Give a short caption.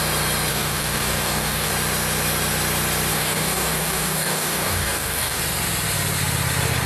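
Wood-Mizer LX150 portable band sawmill running, its engine humming under the hiss of the band blade sawing through a log.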